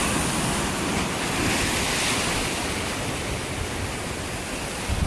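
Sea waves breaking and washing over a low rock shelf: a steady hiss of surf and foam, strongest in the first half. Wind buffets the microphone with a low rumble.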